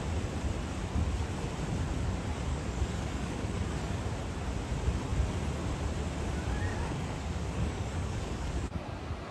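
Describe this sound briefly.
Steady rush of churning water running through a river rapids ride's channel.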